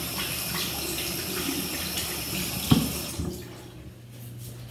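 Sink tap running as hands are washed under it. The water stops about three seconds in, right after a sharp knock.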